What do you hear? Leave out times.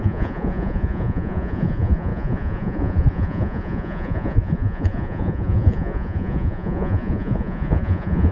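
Wind buffeting the microphone of a handlebar-mounted camera on a mountain bike riding a rough dirt track, with the bike and its tyres rattling over gravel.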